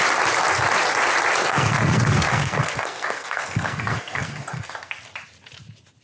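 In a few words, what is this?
applause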